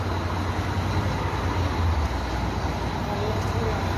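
Scania K420 coach's diesel engine idling steadily, a constant low rumble.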